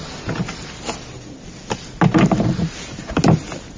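Plastic lid being handled and lifted off a plastic rice-storage bucket: a few light knocks, then a louder burst of scraping and knocking about halfway through and a sharp knock near the end.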